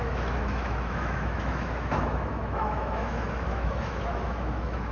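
Ice hockey game play in an arena: a steady wash of skating and crowd noise with a few sharp knocks of stick and puck, the loudest about two seconds in.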